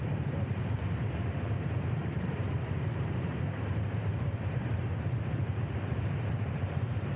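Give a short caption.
City street traffic heard while riding along with it: a steady, loud low rumble of engines and wind.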